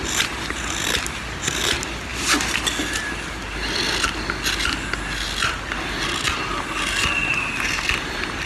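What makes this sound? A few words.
carving knife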